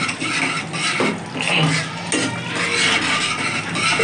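Steel ladle stirring thickening gravy in a stainless steel kadai, scraping and clinking against the pan, with a few sharp clinks.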